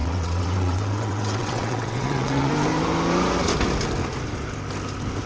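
Honda Goldwing motorcycle engine pulling away on a dirt track, its revs climbing for about four seconds, dropping at a gear change and then running steadily. Wind rushes over the microphone throughout.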